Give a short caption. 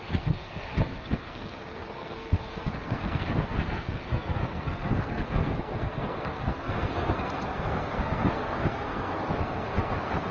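Wind buffeting the microphone on a moving e-bike.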